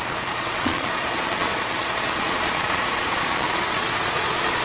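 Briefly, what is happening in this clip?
Heavy-haulage Mercedes-Benz tractor units pulling long multi-axle trailers past at walking pace: diesel engines running under light load with tyre and trailer rumble.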